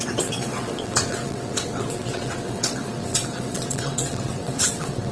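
Mouth sounds of people chewing soft fried cauliflower pakoras: irregular wet smacking clicks, two or three a second.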